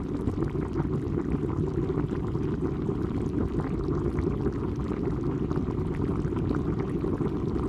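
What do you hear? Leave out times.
Water boiling: a steady, dense bubbling with many small pops throughout.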